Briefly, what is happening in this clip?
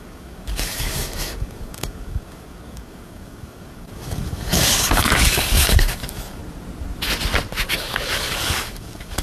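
Pages of a book being turned by hand: dry paper rustling and flicking in irregular bursts.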